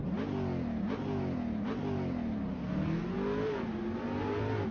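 A car engine being revved repeatedly, its pitch rising and falling several times.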